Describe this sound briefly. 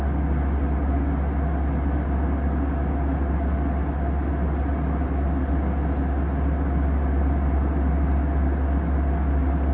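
Steady, deep drone of an Airbus A320 in flight, heard inside the passenger cabin: engine and airflow noise.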